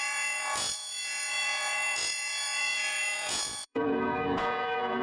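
Church bell recording run through an audio effect that leaves it thin and high-pitched, struck about every one and a half seconds. After a sudden cut just past three and a half seconds in, the bell comes back lower and fuller.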